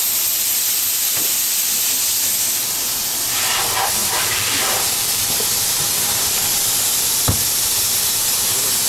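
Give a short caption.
A loud, steady hiss of rushing air, with short, irregular bursts of scraping and rubbing as unfired clay earthenware pots are handled and wiped.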